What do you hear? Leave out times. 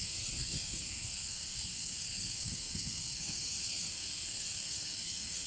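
Steam locomotive letting off steam.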